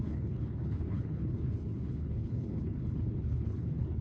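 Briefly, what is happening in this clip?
Cabin noise of a Boeing 737-800 in the climb after takeoff: a steady low rumble of its CFM56 turbofan engines and airflow, heard from a window seat, with no change in pitch or level.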